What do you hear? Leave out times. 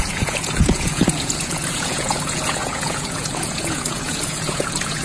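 Water trickling steadily through a bamboo fish-trap screen.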